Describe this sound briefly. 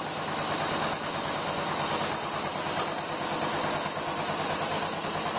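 John Deere 40 crawler bulldozer's two-cylinder gasoline engine running steadily, freshly started.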